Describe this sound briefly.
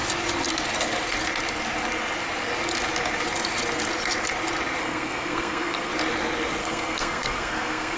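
Garden-railway model train running along its track, heard from on board: a steady electric motor hum and gear whine with scattered sharp clicks from the wheels on the rails.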